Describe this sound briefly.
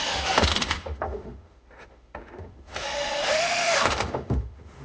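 Power drill with a screwdriver bit driving screws into a small plywood block. The motor whines in two spells.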